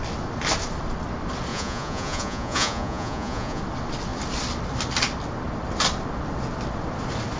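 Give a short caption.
Dry banana leaves and frond debris crackling and rustling in irregular bursts as they are cut, pulled away and trodden on.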